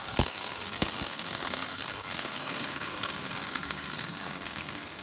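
A steady hiss with a faint buzz, slowly fading out, with two soft clicks about half a second and a second in.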